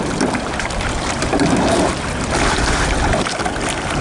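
Water sloshing and lapping against the hull of a small sailing dinghy under way, with a few light knocks, the clearest about one and a half seconds in.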